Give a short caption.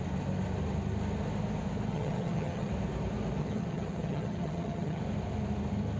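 Mercedes-Benz O305 city bus heard from inside the passenger cabin while driving: its six-cylinder diesel engine drones steadily under the cabin noise.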